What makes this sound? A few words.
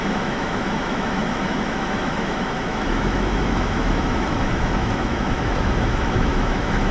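car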